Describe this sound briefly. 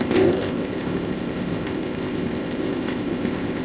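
Bicycle riding at night: a steady rolling rumble with four short, sharp rattles.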